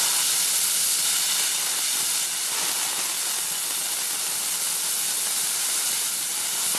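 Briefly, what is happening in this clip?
Arccaptain Cut 50 plasma cutter cutting 3/4-inch steel at 50 A and 60 psi: a steady hiss of the arc and air jet.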